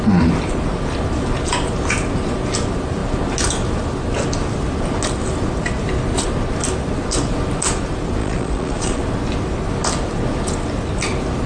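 Close-up chewing of a soft Hawaiian roll stuffed with rotisserie chicken: wet mouth clicks and smacks at an irregular pace, about one or two a second. A brief low hum from the eater just after the start.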